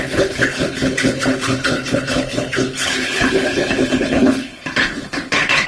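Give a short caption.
A wooden spoon stirring liquid with juniper berries and raisins in an earthenware jug: a continuous quick knocking of spoon against the pot's wall, with the liquid sloshing.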